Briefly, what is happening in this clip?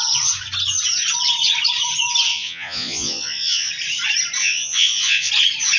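Many cage birds of mixed species, among them lovebirds, blue-crowned hanging parrots, Asian pied starlings and Javan mynas, chirping and chattering all at once in a dense chorus.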